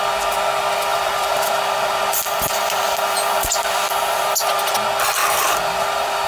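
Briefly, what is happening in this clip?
Pieces of steel clinking and clattering against each other in sharp, scattered knocks.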